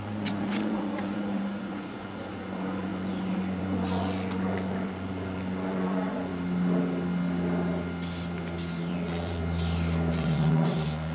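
Aerosol can of Rust-Oleum Aircraft Remover paint stripper spraying onto a metal motorcycle frame: one short hiss about four seconds in, then a quick string of about eight short hisses near the end. A steady low motor hum runs underneath throughout.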